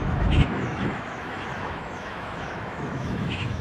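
Road noise from a vehicle passing on the highway, a steady rush of engine and tyres that eases off over the first couple of seconds, with faint high chirps above it.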